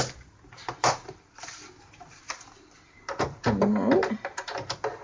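Plastic cutting and embossing mats handled on a tabletop: two sharp taps about a second apart, then a run of light clicks and scraping as the mat stack is lifted and slid toward the cutter.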